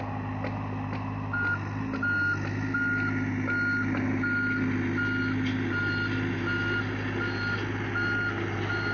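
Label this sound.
excavator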